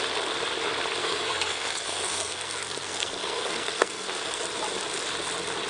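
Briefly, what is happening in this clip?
Frog pieces deep-frying in hot oil in a wok.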